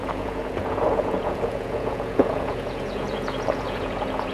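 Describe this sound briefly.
Hyundai Santa Fe SUV driving slowly over gravel: a steady engine hum, with the tyres crunching on loose stones.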